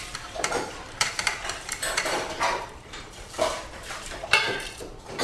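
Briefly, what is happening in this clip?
Irregular clinks and scrapes of a spoon against metal kitchenware as dry spices such as sesame and coriander seeds are added.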